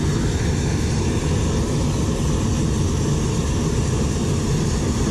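Hot air balloon's twin propane burner firing in one long, steady blast of flame, a loud deep rushing noise.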